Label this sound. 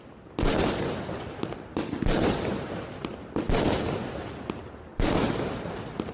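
fireworks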